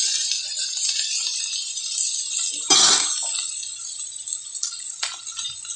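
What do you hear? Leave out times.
Spatula stirring capsicum and green peas sizzling in a metal frying pan, with repeated scrapes and knocks against the pan.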